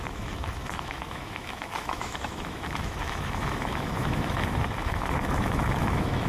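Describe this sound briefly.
Bicycle tyres rolling over a packed dirt trail: a steady crackling hiss full of small clicks and rattles from the bike, over a low rumble of wind on the microphone.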